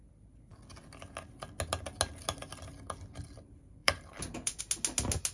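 Metal teaspoon stirring a dressing in a small glass bowl, clinking rapidly against the glass. After a short pause it starts again with a loud clink and faster, louder clinking, then stops about a second before the end.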